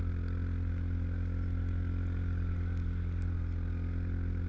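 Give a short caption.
Yamaha Rhino 700 side-by-side on a Camoplast Tatu 4S track kit, its single-cylinder engine running steadily as it drives along at an even pace.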